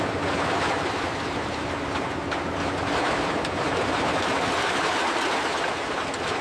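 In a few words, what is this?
industrial machinery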